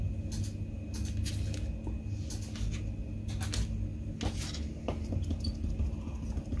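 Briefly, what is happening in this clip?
Sheets of cardstock being handled and slid over a craft mat: scattered paper rustles and light clicks, over a faint steady low hum.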